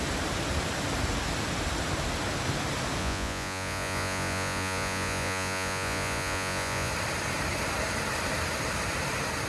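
Steady rushing of water pouring down a small waterfall and over a bedrock cascade on a mountain stream. The sound changes slightly about three and a half seconds in.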